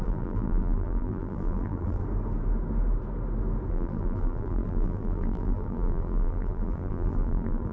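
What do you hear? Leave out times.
2024 Skoda Kamiq's 1.0 TSI three-cylinder turbo petrol engine and its tyres on the road while driving: a steady low rumble.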